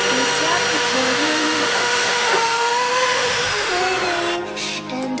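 Electric tube bender's motor running under load as it bends a steel tube, a steady whining drone that shifts in pitch about halfway through and stops about four and a half seconds in.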